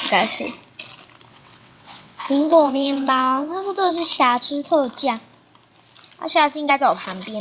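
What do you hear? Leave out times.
Cellophane wrapping crinkling in short rustles as plastic-bagged squishy toys are handled, between several stretches of a young girl's voice.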